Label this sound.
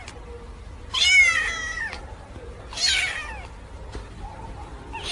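kitten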